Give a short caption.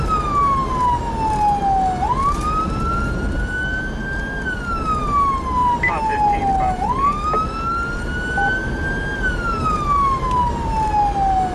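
Emergency vehicle siren on wail: each cycle rises quickly.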